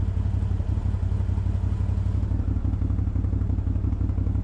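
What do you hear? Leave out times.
CFMoto CF 1000's V-twin engine running hard and steady as it is driven fast over a rough dirt trail, with clatter and thuds from the machine over the ground.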